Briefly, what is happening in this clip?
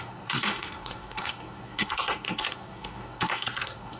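Typing on a computer keyboard: sharp keystrokes in quick irregular clusters, separated by short pauses.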